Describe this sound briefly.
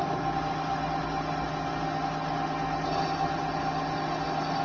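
Mini lathe running steadily under power with a high, constant whine, as an indexable neutral-rake insert turns annealed tool steel.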